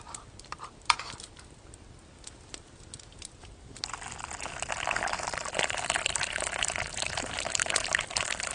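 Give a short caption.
A metal spoon clicking and scraping in a wooden kuksa cup during eating, in scattered small strokes.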